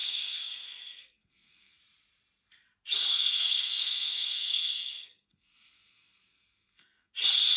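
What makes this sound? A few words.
breathing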